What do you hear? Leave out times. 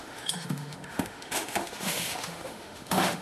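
Scattered knocks and scrapes as precast concrete balusters are handled and set in place.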